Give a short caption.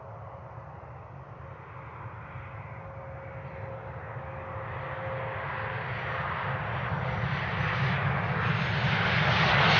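A Bombardier Challenger 850 (CL600) business jet's two rear-mounted General Electric CF34 turbofans on the landing rollout, under reverse thrust.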